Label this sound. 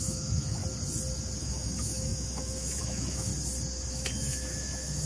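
insects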